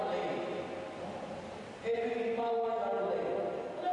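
Voices singing through a microphone and loudspeakers, with long held notes and a short break about halfway through.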